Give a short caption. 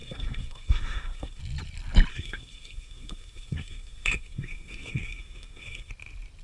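Water gurgling and bubbling as heard underwater.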